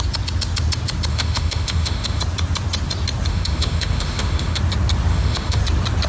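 A fluffy puppy's paws pattering on paving as it trots: a rapid, even run of light clicks, about five a second, with a short break about four and a half seconds in. A low steady rumble lies underneath.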